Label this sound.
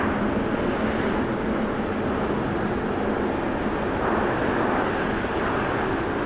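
jet airliner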